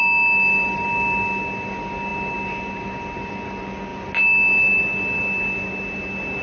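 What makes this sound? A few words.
chime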